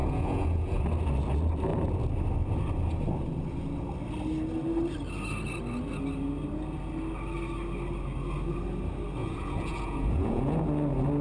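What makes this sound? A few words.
drift car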